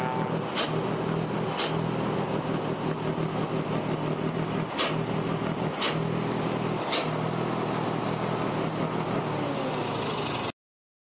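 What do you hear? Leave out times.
Scania R620 truck with its V8 engine running loud as it drives past.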